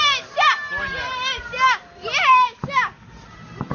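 A child's high-pitched shouts and squeals of excitement, followed near the end by a few sharp bangs from the fireworks display.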